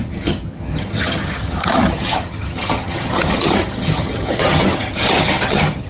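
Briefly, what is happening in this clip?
Irregular clicks, knocks and rustles of a boxed item's parts and packaging being handled and unpacked.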